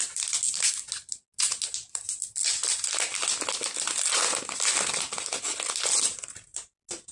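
Foil wrapper of a Pokémon booster pack crinkling in quick, irregular crackles as the pack is handled and torn open, with a short pause about one and a half seconds in.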